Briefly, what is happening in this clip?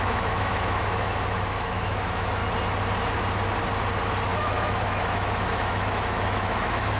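Diesel engines of a three-unit Siemens Desiro DMU train running with a steady low hum as the train pulls away.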